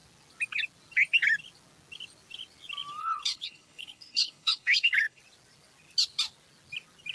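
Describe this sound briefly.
Small birds chirping: many short, high chirps throughout.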